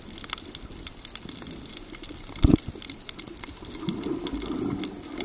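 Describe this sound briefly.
Underwater sound over a coral reef: a dense, steady fine crackling over a low, irregular burbling of water.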